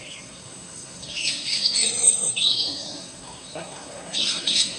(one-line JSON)
{"title": "Rue Keyenbempt, Uccle, Belgique - finally peace 3", "date": "2020-03-08 10:20:00", "latitude": "50.79", "longitude": "4.32", "altitude": "32", "timezone": "Europe/Brussels"}